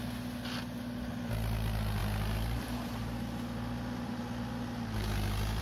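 Tractor engine running steadily as it works through a flooded paddy field on cage wheels, getting louder twice, for about a second near the middle and again near the end.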